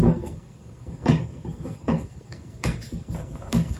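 Light taps and soft rustles of cotton fabric being handled and pinned on a wooden surface, about five short sounds spaced under a second apart.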